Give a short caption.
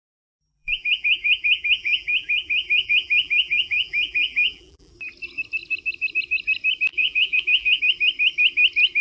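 Jungle bush-quail calling: two long runs of rapid, evenly repeated high notes.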